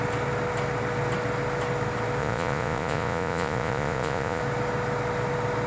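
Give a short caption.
Schwing S 43 SX truck-mounted concrete pump running steadily, its engine and hydraulic pump driving the boom as it unfolds, with a steady whine over the engine noise.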